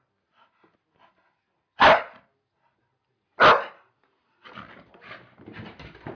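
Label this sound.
dog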